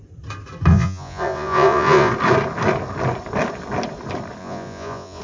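A thump about a second in, then a dense rattling patter of pomegranate seeds poured into an aluminium pot, the metal ringing faintly under them. The rattling thins out towards the end.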